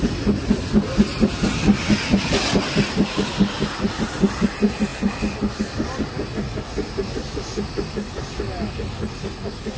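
Narrow-gauge steam tank locomotive working along the track: steady exhaust chuffs, about four a second, over a hiss of steam. The beats are strongest in the first half and ease somewhat later on.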